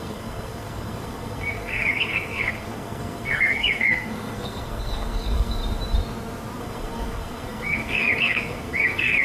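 A songbird singing: short warbling phrases in two pairs with a quiet pause between, over faint outdoor background hiss.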